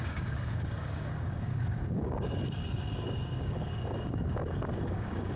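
Wind buffeting the microphone of a camera on a moving motor scooter: a loud, rough, steady rumble with road and vehicle noise beneath. A thin, steady high whine comes in about two seconds in.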